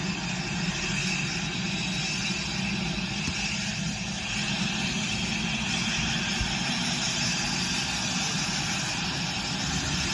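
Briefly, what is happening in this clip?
Airbus H145 helicopter's twin turboshaft engines running steadily on the ground before lift-off.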